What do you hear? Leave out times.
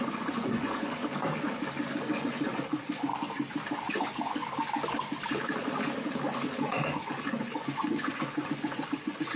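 Kitchen tap running steadily into a sink while dishes are washed by hand, with scattered clinks and knocks of glassware and a metal bowl being handled.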